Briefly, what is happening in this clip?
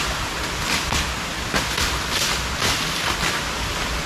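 Machetes slashing through undergrowth and leaf litter.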